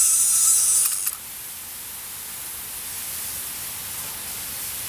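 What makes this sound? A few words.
fishing reel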